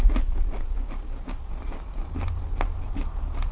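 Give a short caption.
Close-miked biting and chewing of pressed edible chalk, with many small crackles and clicks throughout. The chalk is very soft and mushy and sticks to the teeth.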